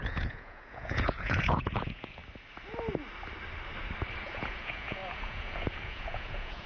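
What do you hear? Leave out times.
Water rushing as a rider drops out of a waterslide bowl into the splash pool.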